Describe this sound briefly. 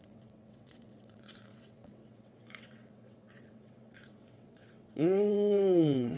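A crunchy Cinnamon Toast Crunch cookie being bitten into and chewed: a run of crisp crunching crackles over a faint steady hum.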